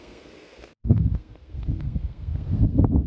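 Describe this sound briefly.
Wind buffeting the microphone in uneven gusts, with low rumbling that swells and fades.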